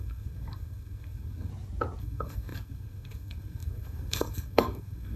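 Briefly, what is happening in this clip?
A dog chewing a rawhide bone: faint, irregular crunches and cracks as its teeth work the hide.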